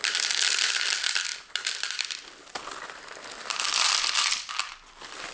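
Small cheddar Goldfish crackers poured from a foil-lined snack bag, rattling into a plastic bowl, twice in a row, each pour about a second long, with the bag crinkling. A sharp knock comes near the end.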